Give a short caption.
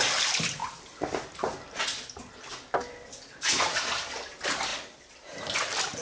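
A person wading through water in a flooded tunnel.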